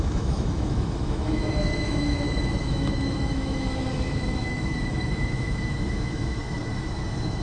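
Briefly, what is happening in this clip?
A train running through the station.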